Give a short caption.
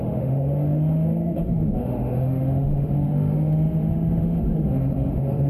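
Twin-turbocharged Nissan 350Z's 3.5-litre V6 under full throttle at high speed, heard inside the cabin.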